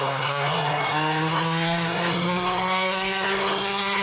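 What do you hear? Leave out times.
Whine of a variable-speed electric motor spinning a wheel as its speed is turned up.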